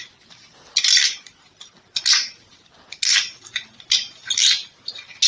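Tough outer leaves being snapped off a raw artichoke by hand: about seven short, sharp snaps, roughly one a second.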